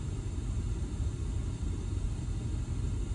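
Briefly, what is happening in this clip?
A steady low rumble, even and without any beat or clear pitch.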